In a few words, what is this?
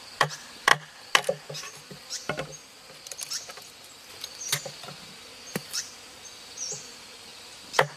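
mallet and chisel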